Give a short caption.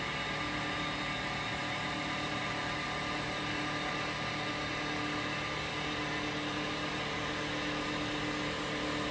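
CNC wood lathe turning a wooden column: the spindle and drives make a steady whine of two main tones over the hiss of the cutter shaving the spinning wood.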